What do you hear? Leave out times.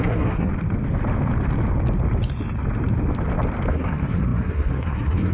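Wind buffeting the camera microphone over the rumble of mountain bike tyres on a dirt trail descent.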